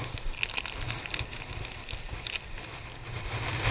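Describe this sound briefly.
Seaside ambience off the rocks: wind rumbling on the microphone over the wash of the sea, with a few faint clicks scattered through.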